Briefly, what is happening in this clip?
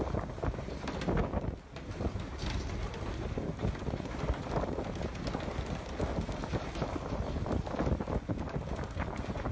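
Steady rush of wind and spraying water at sea aboard a pole-and-line fishing boat, with wind buffeting the microphone; the water hiss comes from the sprays jetting along the hull. The noise dips briefly a few times.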